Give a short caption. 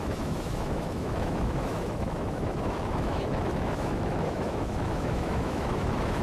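Wind buffeting the microphone over water rushing past a moving boat on open, choppy ocean: a loud, steady rush.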